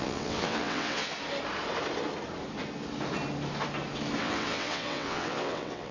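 Multihead weigher and incline belt conveyor running, with frozen breaded nuggets clattering over the stainless-steel feed pans and hoppers over a steady machine hum.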